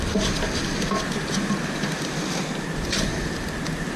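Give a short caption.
Small wood fire crackling inside a wood-burning camp stove: sharp pops and clicks at irregular intervals over a faint hiss.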